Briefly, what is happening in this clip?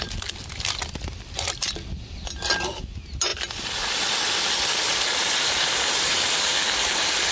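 A metal ladle clinking and scraping against a large aluminium pot of crab curry while it is stirred, over a low rumble.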